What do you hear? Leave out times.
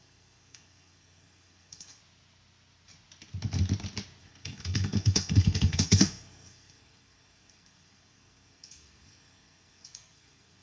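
Typing on a computer keyboard.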